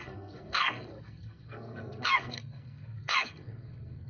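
Dalmatian–Askal cross puppy barking: about five short, high-pitched yaps roughly a second apart, each falling in pitch, over a faint low steady hum.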